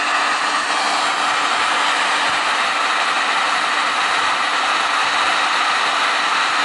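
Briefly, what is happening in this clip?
Handheld electric heat gun running steadily, its fan blowing a constant rush of hot air with no change in pitch or level.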